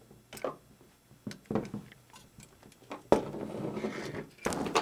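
Small metal clicks and knocks of a brass live steam model locomotive boiler being handled and worked into its chassis frames, with a sharper knock a little after three seconds in followed by about a second of rattling metal parts.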